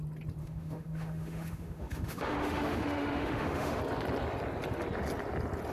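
Small aluminium boat being rowed by hand with oars: water and wind noise over a steady low hum, with the wind hiss turning suddenly louder about two seconds in.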